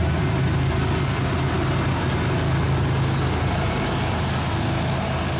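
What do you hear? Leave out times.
Two BNSF diesel locomotives approaching at the head of a grain train.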